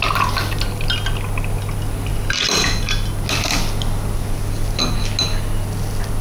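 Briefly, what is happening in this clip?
A cocktail poured from an ice-filled mixing glass through a small hand strainer into a glass tumbler.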